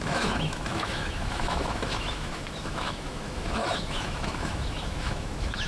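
Hands rummaging through fishing gear in the back of an SUV: faint rustling and soft knocks, louder about half a second in and again about three and a half seconds in. A few faint bird chirps are heard in the background.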